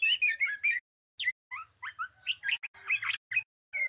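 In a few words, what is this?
white-rumped shama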